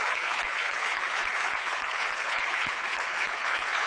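A theatre audience applauding steadily, with one clapper close by standing out in sharp, regular claps about four a second.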